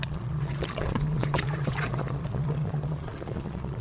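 Water sloshing and broken skim ice clinking and crackling in scattered little ticks as a person wades through a shallow, partly iced-over pond, over a low steady hum.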